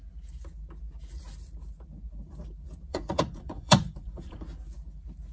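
Small clicks and handling noise as a shift cable end is fitted onto a Numeric short shifter's linkage, with a few taps and one sharp click about three and a half seconds in, over a low steady hum.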